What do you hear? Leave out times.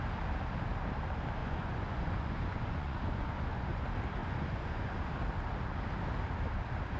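Steady road noise of a car driving at an even speed: a low rumble of tyres and engine with a hiss of wind and road above it, unchanging throughout.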